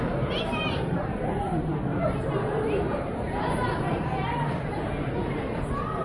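Steady background chatter of many diners talking at once around a restaurant dining room.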